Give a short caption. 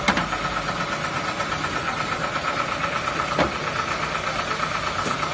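Kia Bongo 3 truck engine idling steadily with a fast, even ticking, the noise the owner puts down to a valve lifter. A few sharper clicks stand out through it.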